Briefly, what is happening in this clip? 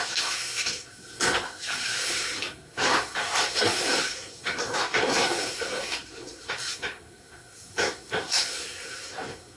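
Hair straightener handled while straightening hair: an irregular string of light clacks from the plates closing.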